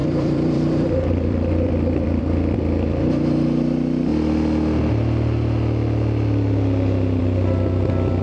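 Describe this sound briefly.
Yamaha Ténéré 700's parallel-twin engine running as the motorcycle is ridden, its note stepping up and down in pitch a few times.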